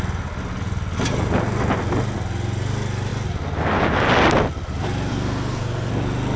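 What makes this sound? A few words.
motorcycle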